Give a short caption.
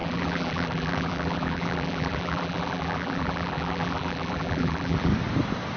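Steady road traffic noise from cars on the road.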